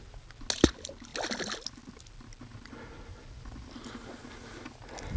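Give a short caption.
Shallow muddy water in a mud-bogging pit being sloshed and splashed.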